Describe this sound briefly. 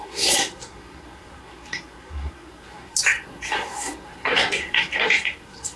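Close-up slurping and wet mouth sounds of someone eating shwe yin aye, a Burmese coconut-milk dessert with jelly strands and bread, from a spoon.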